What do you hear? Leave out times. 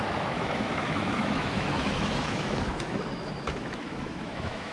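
Rocky mountain stream rushing over boulders, a steady rushing of water.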